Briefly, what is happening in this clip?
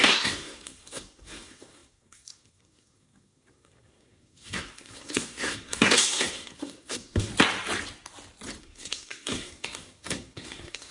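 Thick, sticky slime being squeezed, stretched and pressed by hands: wet squelching with crackly popping, in several bursts with quiet pauses between.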